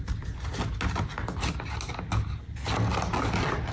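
Paper banknotes rustling and snapping as they are handled and slid into a clear plastic binder envelope: a string of soft clicks and crinkles, busier and louder about three seconds in.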